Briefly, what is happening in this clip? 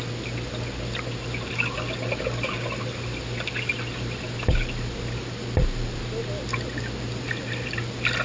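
Muffled underwater sound of a swimming pool, heard through a submerged GoPro: a steady low hum.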